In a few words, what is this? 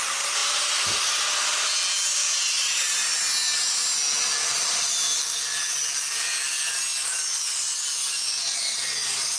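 angle grinder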